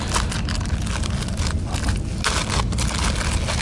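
Plastic bubble wrap crinkling faintly and irregularly as it is handled, with one sharper click about two and a half seconds in.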